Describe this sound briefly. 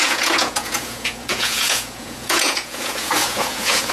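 Kitchen handling sounds: a few sharp knocks and clicks as a slice of bread and utensils are set down on a wooden cutting board and counter.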